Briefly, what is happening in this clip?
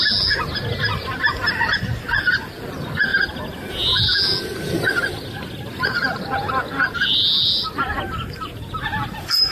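Birds calling: many short calls from a flock.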